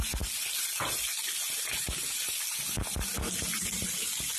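Raw boneless chicken pieces starting to fry in a little oil in a non-stick frying pan: a steady sizzling hiss with scattered pops and clicks.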